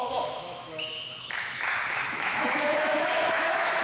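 Gym din from basketball players: the coach calls out, then about a second and a half in a sudden wash of noise starts and holds, with men's voices shouting over it.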